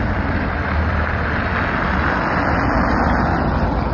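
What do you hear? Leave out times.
A car passing on a snow-covered street.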